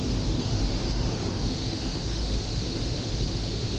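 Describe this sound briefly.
Steady rushing of water pouring over a small concrete spillway into the pool below.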